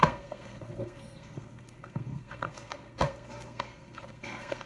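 A few sharp clicks and knocks from things being handled on a tabletop, the loudest just after the start and another about three seconds in, with a short soft rustle near the end.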